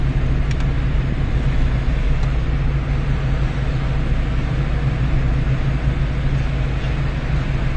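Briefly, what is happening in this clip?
Car cabin noise while driving: a steady engine and road rumble heard from inside the car.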